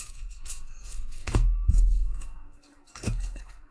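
Trading cards and packs handled on a table: a run of light, irregular clicks and taps with a few dull thumps.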